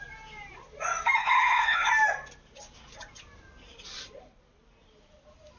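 A rooster crows once, about half a second in: a single long call lasting about a second and a half.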